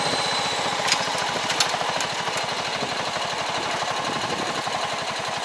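Small farm tractor's diesel engine running steadily with a fast, even pulse while it pulls a rear-mounted fertilizer applicator, with a couple of light clicks about a second and one and a half seconds in.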